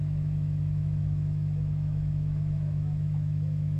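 Steady low machine hum that holds an even level and pitch throughout.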